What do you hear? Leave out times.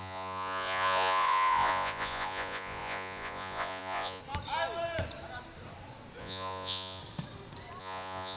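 Live basketball game sound in a gym: the ball bouncing on the hardwood, sneakers squeaking, and players and onlookers calling out, echoing in the large hall.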